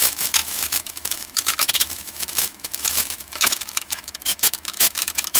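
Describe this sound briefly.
Clear plastic wrapping crinkling as it is pulled off new garage door torsion springs, in irregular bursts of small crackles and clicks.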